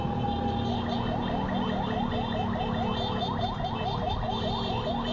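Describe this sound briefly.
Ambulance siren.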